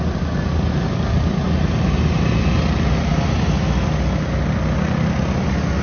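Several racing lawn mower engines running hard together as the heat pulls away from the start, loud and building over the first couple of seconds.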